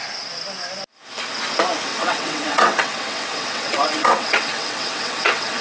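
Insects chirring in a steady high band. After a break, sharp chopping knocks come at irregular intervals, about six of them, from raw pork being cut up with a blade.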